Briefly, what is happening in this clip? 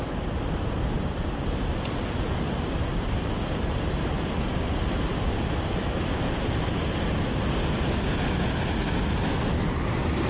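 Waves from a passing ship's wake washing and splashing against the granite riprap, with wind rumbling on the microphone.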